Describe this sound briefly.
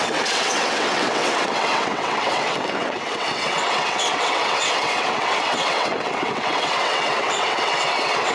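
JR Freight EH500 electric locomotive hauling a long container freight train past: a loud, steady rumble with the rhythmic clickety-clack of the wagons' wheels over the rail joints.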